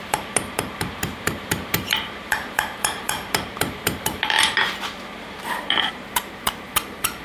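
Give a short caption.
Hand hammer striking a red-hot steel bar on an anvil, curling the bar's end into a loop.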